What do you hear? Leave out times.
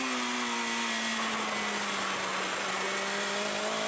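BMW S1000RR's inline-four engine at track speed, heard onboard under heavy wind rush.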